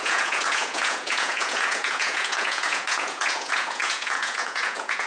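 A small audience applauding, many hands clapping at once at a steady level.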